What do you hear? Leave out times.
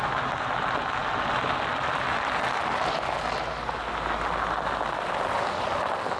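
Vehicles driving on a gravel road, with tyres crunching and engines running.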